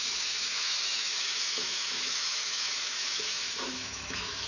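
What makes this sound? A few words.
frying food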